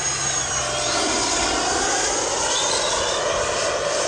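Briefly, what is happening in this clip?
Electric ducted fans of a radio-controlled VTOL jet model running with a steady high whine as the model takes off and flies.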